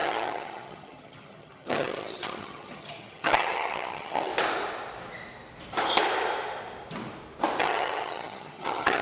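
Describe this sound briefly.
Squash rally.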